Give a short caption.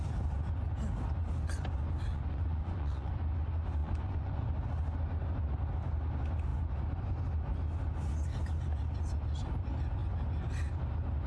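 Steady low rumble of road and engine noise inside a moving car's cabin, with a woman's voice quietly speaking over it as she rehearses lines.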